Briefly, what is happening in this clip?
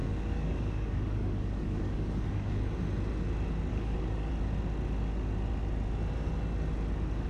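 Engine of a small open utility vehicle running steadily as it drives along, a constant low drone with no change in pace.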